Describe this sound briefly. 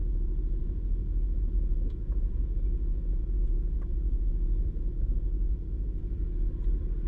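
Steady low rumble of a DB Class 612 diesel railcar running along the line, heard from inside the car: underfloor diesel engine hum and wheels on the track, with scattered light clicks.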